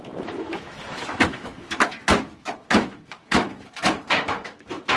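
Heavy thuds and knocks on a boat's metal deck and fish hold, starting about one and a half seconds in and coming irregularly about every half second.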